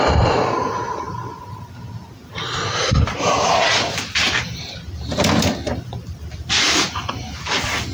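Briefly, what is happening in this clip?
Handling noises from a CED videodisc caddy being handled and loaded into the player.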